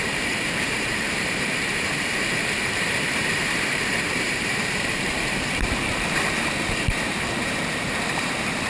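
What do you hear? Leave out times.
Steady rush of whitewater pouring over a low dam and churning in the hole below it. A scattering of sharp knocks sounds over it.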